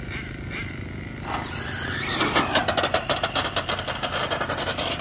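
Radio-controlled drag car launching and running down the strip: a rush of noise builds about one and a half seconds in and becomes a fast, rattling pulse about a second later, easing off near the end.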